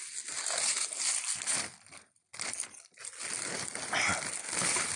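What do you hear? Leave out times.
Footsteps crunching and shuffling through dry fallen leaves, mixed with the crinkle of a plastic carrier bag.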